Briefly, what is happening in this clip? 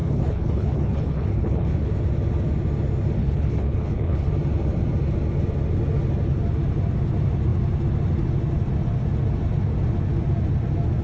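Semi-truck's diesel engine and tyres running at a steady highway cruise, heard from inside the cab as a loud, unchanging low drone.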